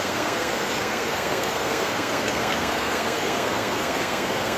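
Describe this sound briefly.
Steady monsoon rain falling on leaves and young maize plants: an even, unbroken hiss with a few faint ticks now and then.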